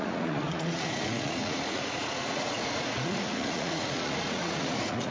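Zoje computer-controlled pattern sewing machine running, stitching a hook-and-loop strip held in its clamp, over a steady mechanical din. A few sharp clicks come about five seconds in.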